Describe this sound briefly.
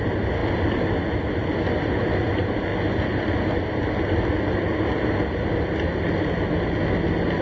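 Steady rush of rain and road noise heard from inside a car in a heavy thunderstorm, with no thunderclap standing out.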